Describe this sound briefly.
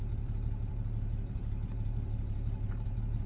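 Old Chevy pickup's engine idling steadily.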